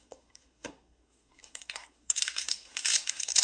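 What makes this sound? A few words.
card pack wrapper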